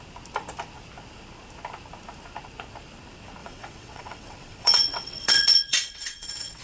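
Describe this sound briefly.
Gearing and crank of an Atlas 7B metal shaper being turned slowly by hand, with faint irregular ticks and clicks as the parts move.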